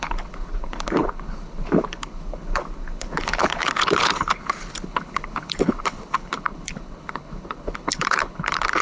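A person drinking in gulps from a plastic beverage bag: a series of soft swallows and small mouth clicks, with faint crinkling of the plastic.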